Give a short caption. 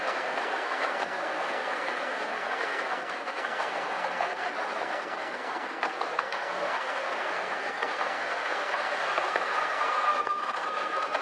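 Carriages of a 15-inch gauge miniature railway train running along the track, heard from on board: a steady running noise of wheels on rails.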